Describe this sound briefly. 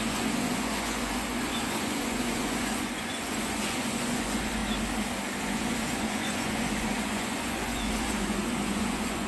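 Matchstick factory machines running steadily: a loud mechanical clatter and rattle.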